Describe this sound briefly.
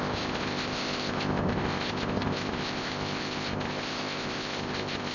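Steady, loud wind noise rushing over the microphone of a bicycle-mounted camera at about 50 km/h.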